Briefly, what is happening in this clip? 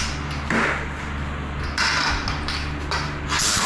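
Handling noises as black disposable gloves are pulled on and a silicone caulking gun is picked up: a few short rustles and scrapes.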